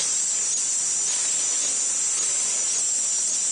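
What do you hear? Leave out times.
NYS-800 double-twist packing machine running: a steady, high-pitched hiss with faint repeated clicks from its mechanism.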